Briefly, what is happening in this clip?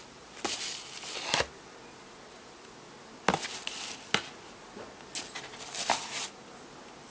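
Paper rustling as hands handle a paper gift box and its shredded paper filler to lift out lipstick tubes. There are a few sharp taps.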